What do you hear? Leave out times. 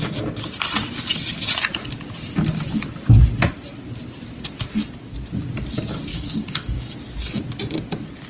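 Origami paper being folded and creased by hand.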